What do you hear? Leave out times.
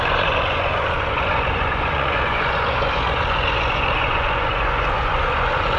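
Two diesel locomotives double-heading a passenger train approach under power, their engines' low drone growing louder as they near.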